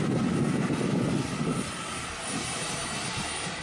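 Radio-controlled scale model helicopter flying overhead, its engine and rotor running steadily, with a gusty low rumble over it that eases after about a second and a half.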